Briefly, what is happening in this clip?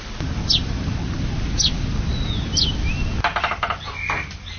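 Small birds chirping outdoors.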